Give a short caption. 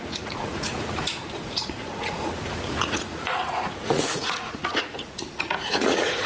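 Two people eating with chopsticks: chewing, sipping soup from small cups, and chopsticks clicking against ceramic plates and bowls, in a dense run of short clicks and crackles with a few brief slurps.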